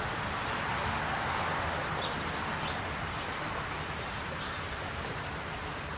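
Outdoor backyard ambience: a steady hiss with a low hum beneath it, and a few faint, brief bird chirps now and then.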